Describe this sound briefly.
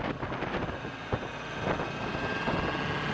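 Wind buffeting the microphone over the steady running of a truck's Cummins LTA10 turbo diesel engine.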